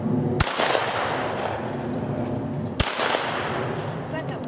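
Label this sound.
shotgun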